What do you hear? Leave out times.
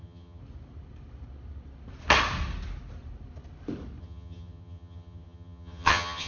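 Baseball bat hitting front-tossed balls.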